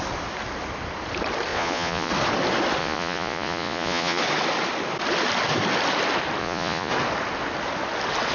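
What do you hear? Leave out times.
Ocean surf.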